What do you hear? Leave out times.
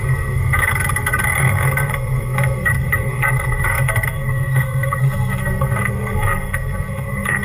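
Off-road 4x4's engine running at low speed as it crawls over a rutted dirt trail, with frequent knocks and rattles through the run.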